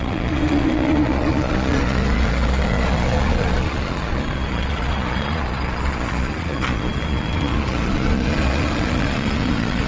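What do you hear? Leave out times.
Hyster LPG forklift engine running, its pitch rising and falling several times as it is revved.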